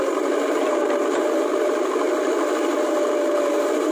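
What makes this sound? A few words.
backhoe loader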